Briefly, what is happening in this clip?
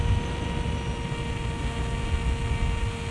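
Multiplex Easy Star's electric motor and propeller, heard from a camera on board the plane.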